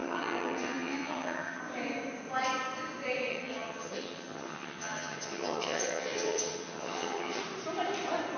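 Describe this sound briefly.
Indistinct voices talking, echoing in a large hall, with a few sharp clicks.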